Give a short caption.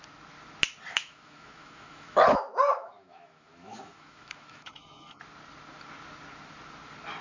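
Beagle barking.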